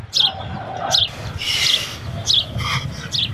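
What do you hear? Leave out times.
Outdoor park ambience: birds chirping repeatedly over a steady low rumble.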